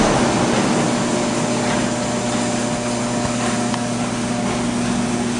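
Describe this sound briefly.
Oldsmobile's engine running as the car pulls into the garage and idles.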